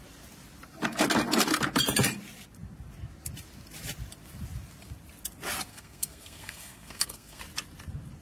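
Hand tools and metal fittings clinking and rattling while a threaded connector is fitted and tightened on a water pump's outlet, with a loud rattle about a second in and scattered clicks after it.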